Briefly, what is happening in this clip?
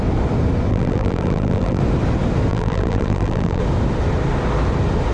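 Motor vehicle engine running over steady road noise.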